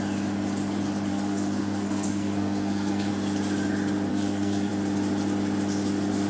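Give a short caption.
Reef aquarium pumps running: a steady low electrical hum over a faint even hiss of moving water, with a few small ticks.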